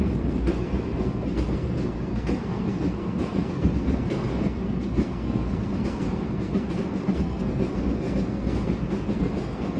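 Indoor basketball game ambience: a steady din of arena crowd noise with frequent short knocks from the play on the court, such as the ball bouncing on the hardwood.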